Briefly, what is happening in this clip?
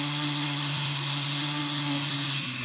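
Stihl MS 362 C-M two-stroke chainsaw with a 20-inch bar and full-comp chisel chain cutting through dry red oak, held under load.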